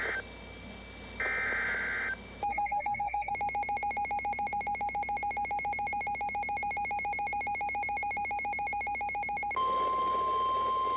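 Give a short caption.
Emergency Alert System signal from weather radio receivers: two short, screechy bursts of SAME header data.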